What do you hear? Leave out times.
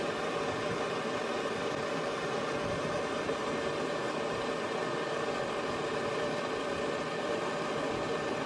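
Propane torch flame burning steadily with a constant hiss, held on a screw to heat it.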